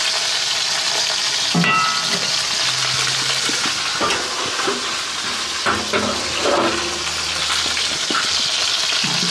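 Cast iron grill grate halves being set back into a charcoal grill, clanking several times; the knock about one and a half seconds in rings briefly like struck metal. A steady hiss runs underneath.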